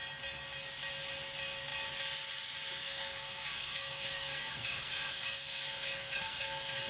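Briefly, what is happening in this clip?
Small 0-6-0 steam locomotive starting off slowly.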